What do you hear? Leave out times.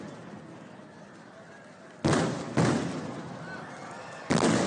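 Aerial firework shells bursting overhead.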